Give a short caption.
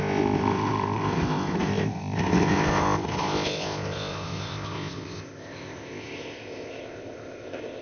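High-horsepower donk drag cars running wide-open down the strip, starting suddenly and loud, with the engine note climbing and dropping through gear changes.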